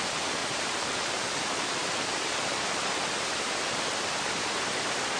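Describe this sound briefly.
Steady rushing wind noise over an onboard camera microphone on an open-wheel race car at speed. It is an even hiss with no engine pitch heard through it.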